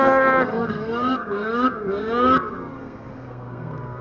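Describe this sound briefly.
Snowmobile engine running at high, steady revs.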